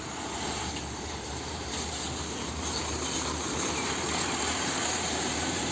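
Container semi-truck's diesel engine running steadily as the truck drives past, a constant low rumble mixed with tyre and road noise.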